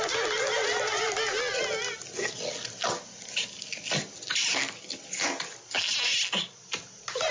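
Noise putty squished by fingers in its plastic tub, giving drawn-out fart-like squelching toots at the start, a run of short squishes and pops in the middle, and another drawn-out toot near the end.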